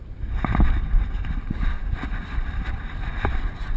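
Wind and handling rumble on an action camera strapped to a dog's harness as the dog moves, with two quick knocks just under a second in and a third about three and a half seconds in.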